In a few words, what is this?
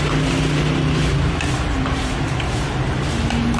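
street ambience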